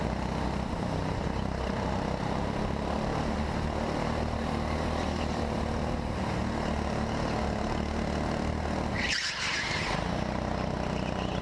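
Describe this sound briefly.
A go-kart engine running hard, heard from on board the kart, its note dipping and climbing as it goes through the corners.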